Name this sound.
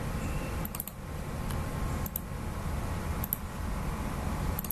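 computer mouse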